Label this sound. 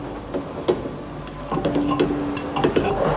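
ladder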